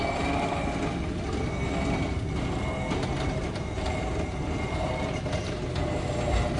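Electric drive motor of a motorized housekeeping cart running, the cart rolling forward on its wheels across a hard floor: a steady hum over a low rolling rumble.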